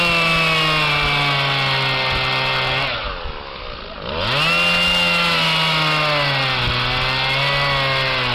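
Two-stroke chainsaw held at high revs, its pitch sinking slowly. About three seconds in it drops back briefly, then revs up again and sinks once more before easing off near the end.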